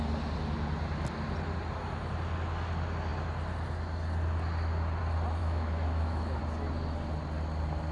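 Car engine running with a steady low hum, heard from inside the car.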